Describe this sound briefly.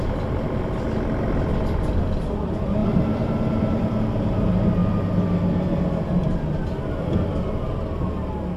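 Mercedes-Benz O 530 G Citaro articulated bus running under way.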